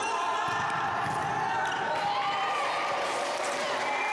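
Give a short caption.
Many young players and spectators shouting and calling out at once in a reverberant sports hall, with a futsal ball bouncing and being kicked on the wooden court.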